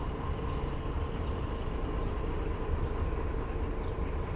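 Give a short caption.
MÁV M41 'Csörgő' diesel-hydraulic locomotive running steadily as it hauls a slow work train of flat wagons, its engine drone carrying a steady whine.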